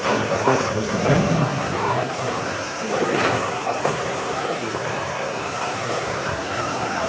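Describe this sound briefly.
Several electric radio-controlled model cars racing, their motors giving high whines that rise and fall as they speed up and slow down, mixed with tyre and chassis noise. Voices are heard throughout.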